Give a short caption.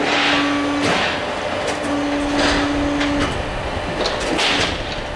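Steel fairground ride parts being handled during assembly.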